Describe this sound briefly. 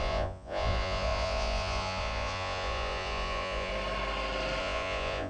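A JMC iHSV57 100-watt integrated servo motor spins a Taig mill's leadscrew at full speed, 150 inches per minute (about 3000 RPM), giving a steady whine of several tones over a low hum. It is running smoothly with no vibration on the improved coupler and mount.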